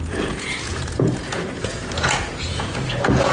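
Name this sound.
whisk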